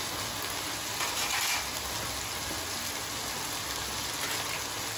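Chicken pieces sizzling steadily in oil in a non-stick kadai, with one brief louder crackle about one and a half seconds in.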